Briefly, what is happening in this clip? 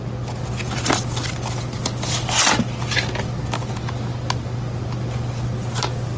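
Handling noise from a plastic Blu-ray case in a cardboard slipcover: scattered light clicks and rustles.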